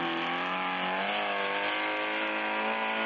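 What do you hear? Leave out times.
Big engines of dune hillclimb vehicles, a sand rail and a pickup truck among them, running at full throttle up a sand hill, the pitch climbing and dropping as they rev. The sound is split into several separate runs by abrupt cuts.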